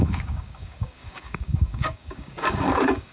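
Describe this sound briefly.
Irregular knocks, clicks and scrapes of a blue plastic drum and its wooden legs being handled and set upright, with a couple of louder knocks.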